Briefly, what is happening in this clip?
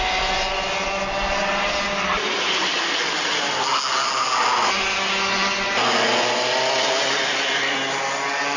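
Two small racing kart engines, buzzing close together as the karts lap the circuit, their pitch rising on each straight and dropping into the corners again and again.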